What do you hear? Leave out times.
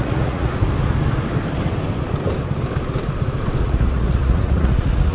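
Motor scooter riding through city traffic.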